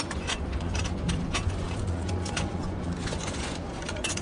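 Sharp metallic clicks and rattles of a street payphone being worked by hand: the handset cradle and coin mechanism jiggled on a payphone that isn't working. A steady low traffic hum runs underneath.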